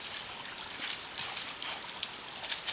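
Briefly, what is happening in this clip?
Boxer dogs running through dry leaf litter.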